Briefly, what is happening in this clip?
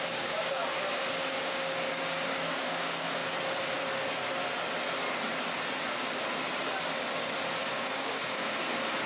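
Steady hiss and whir of a Cincinnati MAG U5-1500 CNC travelling-gantry milling machine running, with a steady mid-pitched whine over it, as the machine is set to drill.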